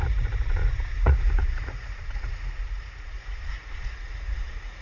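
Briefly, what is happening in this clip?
Brief muffled underwater sound.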